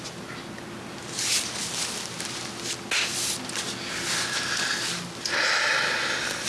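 A man breathing heavily and sniffing in a small quiet room, with one sharp click about three seconds in.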